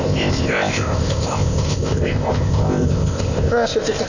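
Patrol boat's motor running steadily under several people's voices calling out.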